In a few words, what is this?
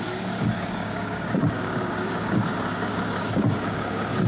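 diesel engine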